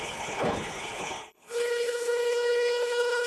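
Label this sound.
steam whistle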